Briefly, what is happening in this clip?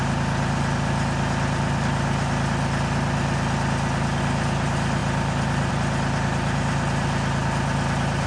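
Diesel tractor engine running at a steady, even pitch.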